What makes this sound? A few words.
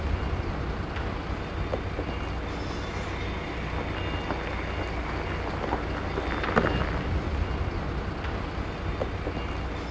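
whistle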